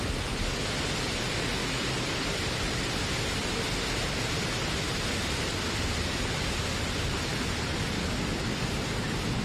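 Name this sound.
wind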